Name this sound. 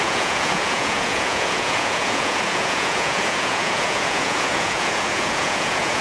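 rushing water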